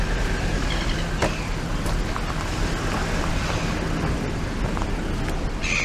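Steady low rumble of a car running close by, with street noise around it. A short high bird call near the end.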